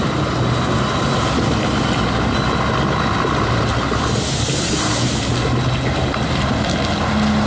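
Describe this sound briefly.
Heavy diesel truck engines running as trucks crawl through mud.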